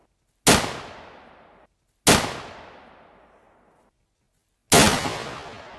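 Three rifle shots from a scoped Remington 700 bolt-action in .270, about 0.5, 2.1 and 5 seconds in, each a sharp crack followed by a long rolling echo. The echoes of the first two cut off abruptly.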